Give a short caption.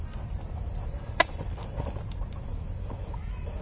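A 1/10 scale RC rock crawler working over boulders: small ticks and clicks of its tyres and chassis on the rock.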